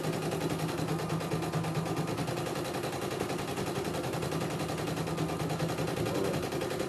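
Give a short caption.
CNY E900 computerised embroidery machine: two short beeps from its control-panel keys.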